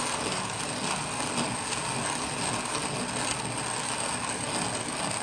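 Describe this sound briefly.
Vintage Leinbrock's Ideal hand-cranked conical burr coffee grinder grinding coffee beans on its finest setting: a steady, continuous grinding as the crank turns.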